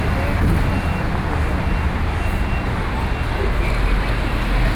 台北市中山區 - on the road
Walking on the road （ZhongShan N.Rd.）from Nong'an St. to Jinzhou St., Traffic Sound, Binaural recordings, Zoom H4n + Soundman OKM II